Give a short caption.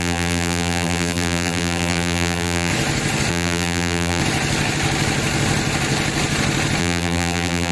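Sawmill band saw running steadily with a continuous machine drone, its blade sawing lengthwise through teak timber.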